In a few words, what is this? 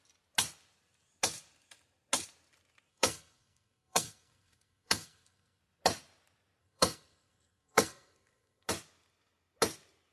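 sword chopping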